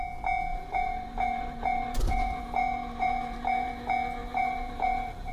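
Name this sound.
level crossing bell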